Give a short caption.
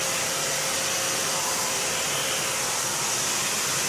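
A Kärcher WD3 wet-and-dry vacuum cleaner runs loud and steady.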